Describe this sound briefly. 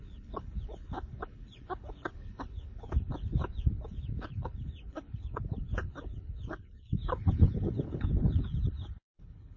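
Silkie hens clucking in low, quickly repeated notes while their chicks peep in short high calls.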